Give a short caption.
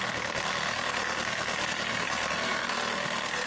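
Diesel engine of a Komatsu PC50MR-2 mini excavator idling steadily. It grows louder and quieter as the microphone moves around the machine.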